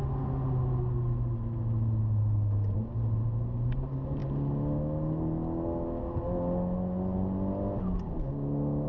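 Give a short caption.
Nissan 200SX's turbocharged four-cylinder engine heard from inside the cabin under hard driving, the revs climbing and dropping several times as it is driven through corners and shifted, over a steady low rumble of road and tyre noise.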